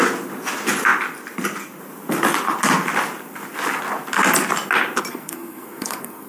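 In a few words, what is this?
footsteps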